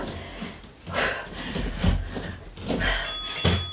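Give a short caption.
Shadowboxing punch combinations (jab, cross, hook, uppercut) thrown barefoot on foam floor mats: a quick, uneven run of soft foot thuds and pivots with sharp breaths on the punches.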